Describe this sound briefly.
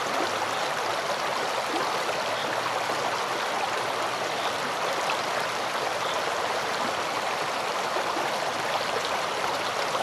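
Small forest stream running over rocks and a low cascade, a steady, unbroken rush of water.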